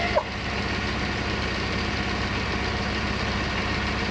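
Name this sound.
train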